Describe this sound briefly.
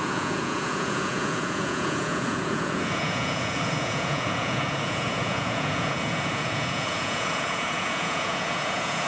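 A McDonnell Douglas F/A-18 Hornet's twin General Electric F404 turbofan engines running at taxi power, a steady whine over a rushing rumble.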